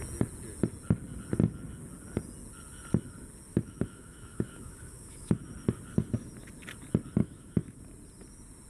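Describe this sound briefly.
Fireworks display.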